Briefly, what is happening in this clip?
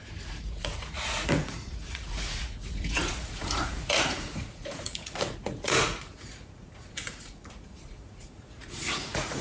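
Light plastic clicks and taps from a Heat Mat WiFi thermostat's housing being handled and fitted onto its wall-mounted back plate.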